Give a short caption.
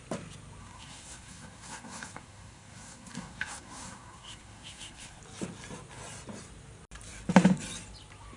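Hand peeler scraping the skin off a wax gourd.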